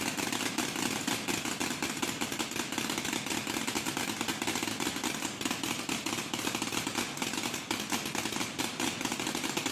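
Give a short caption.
Many paintball markers firing at once in a continuous volley: a loud, dense, rapid rattle of shots with no break.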